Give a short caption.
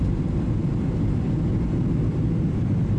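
Airliner cabin noise: a loud, steady, low rumble with a few brief dropouts.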